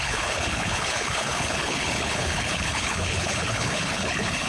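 Steady, even water noise of a swimming pool at the child's legs, with a low flickering rumble and no distinct splashes.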